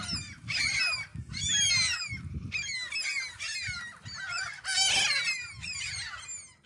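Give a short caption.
A large flock of gulls calling over one another: many overlapping harsh, high cries with hardly a break. A low rumble comes and goes underneath.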